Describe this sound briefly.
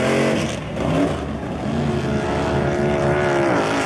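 Lifted mud-bog truck engines revving hard as the trucks power through water and mud.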